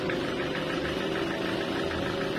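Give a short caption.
Sawmill machinery running steadily: the engine driving the log saw, with a fast, even pulsing.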